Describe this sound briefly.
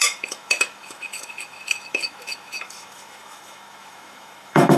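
A spoon scraping and tapping inside a glass measuring jug: a run of clinks with a ringing glass tone.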